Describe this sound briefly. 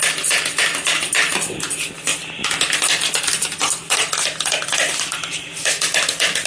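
A spoon stirring mayonnaise and tomato ketchup together in a small plastic bowl.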